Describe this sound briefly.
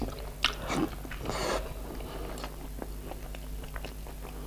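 Close-miked chewing of a mouthful of rice and spicy egg curry.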